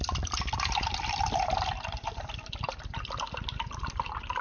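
Banana-flavoured rice drink (sikhye) poured from a can into a glass mug: a steady splashing, glugging stream that starts suddenly and tails off near the end, its pitch rising slightly as the mug fills.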